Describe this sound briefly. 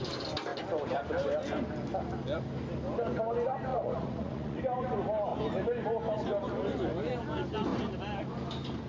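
Several voices talking at once, not directly at the microphone, over a steady low engine hum.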